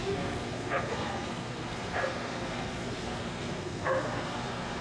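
A dog barking three short times, spaced about a second or two apart, over the steady murmur of a large hall.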